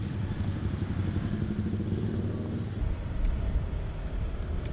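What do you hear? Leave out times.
A motor vehicle's engine and road noise running steadily.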